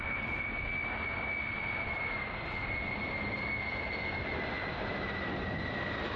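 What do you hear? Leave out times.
Boeing VC-25A's four General Electric CF6-80C2 turbofan engines on landing approach as the jet flies past: a steady rumble with a high whine that falls slowly in pitch as the aircraft passes.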